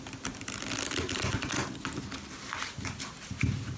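A deck of Bonefire Tarot cards being riffle-shuffled on a cloth-covered table: a rapid run of card clicks about a second in, then a few separate knocks as the deck is pushed together and squared.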